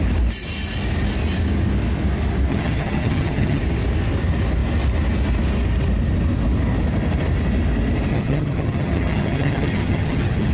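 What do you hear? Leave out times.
Norfolk Southern freight train's cars rolling past close by: a loud, steady rumble with wheels clattering over the rail joints.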